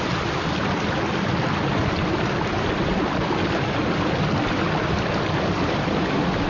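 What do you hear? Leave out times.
A fast mountain stream rushing and splashing steadily over rocks in small cascades.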